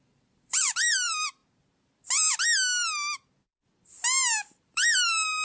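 A series of high-pitched squeaks, each sliding up and then down in pitch, about four in all with short silences between, the last one held longer.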